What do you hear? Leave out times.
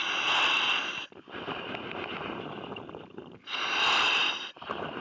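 A surface-supplied diver breathing in a dive helmet.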